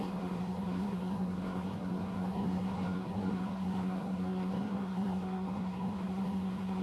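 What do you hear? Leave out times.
Scania 164 580's V8 diesel engine running steadily under way at cruising speed, heard from inside the cab as an even low drone.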